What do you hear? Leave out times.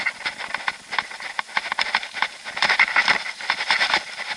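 Mountain bike clattering and rattling over a bumpy dirt track.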